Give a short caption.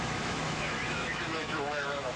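Steady rumble of fire apparatus engines running at a structure fire, with indistinct voices in the first part.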